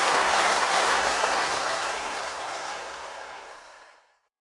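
An even rushing noise, like surf, that fades out to silence about four seconds in.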